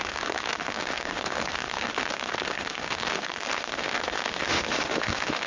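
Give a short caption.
Heavy rain falling on concrete and other hard surfaces: a dense, steady patter of drops.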